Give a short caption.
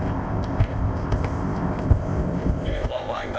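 Loud, steady low rumbling noise throughout.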